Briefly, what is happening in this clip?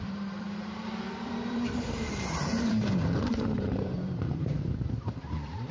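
Rally car coming up the stage flat out.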